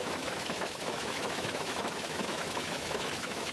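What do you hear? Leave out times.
Hailstorm: a dense, steady clatter of many small hailstones pelting down, mixed with the rush of heavy precipitation.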